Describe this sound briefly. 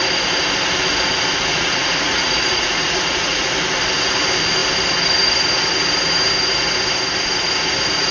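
Fouga Magister's twin Turbomeca Marboré turbojets heard from inside the cockpit in flight: a steady, unbroken engine and airflow noise with a thin high whine held at one pitch.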